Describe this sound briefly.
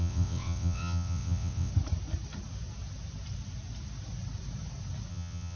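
Steady high-pitched insect drone from crickets or cicadas, over a low rumble.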